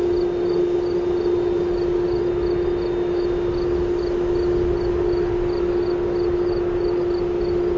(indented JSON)
{
  "title": "Concrete Plant, Valley Park, Missouri, USA - Concrete Plant",
  "date": "2020-08-27 18:41:00",
  "description": "Recording from on top of Valley Park Meramec Levee of concrete plant. Sounds from soccer fields on other side of levee also heard",
  "latitude": "38.55",
  "longitude": "-90.48",
  "altitude": "124",
  "timezone": "America/Chicago"
}